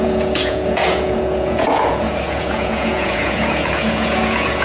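Wire whisk beating cottage cheese into beaten eggs in a stainless steel bowl, the wires scraping and clicking against the metal. Two louder knocks come about a half and one and a half seconds in as the cottage cheese goes into the bowl.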